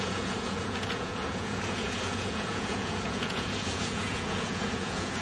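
Union Pacific 3985, a 4-6-6-4 Challenger articulated steam locomotive, working its train across a bridge: a steady mix of exhaust and running noise.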